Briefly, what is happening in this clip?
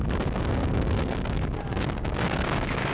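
Wind buffeting the microphone on a speedboat under way, over the boat's motor and water rushing along the hull.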